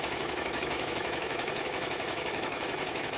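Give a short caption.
Usha Stitch Queen electric sewing machine running steadily at speed.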